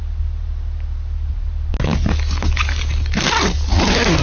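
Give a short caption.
Tent door zip being pulled open.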